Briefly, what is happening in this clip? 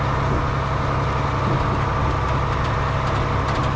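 Semi truck's diesel engine running, heard from inside the cab.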